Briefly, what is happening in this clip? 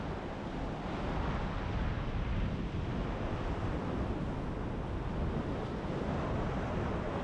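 Rough, choppy inlet surf churning and washing in surges, mixed with heavy wind buffeting the microphone.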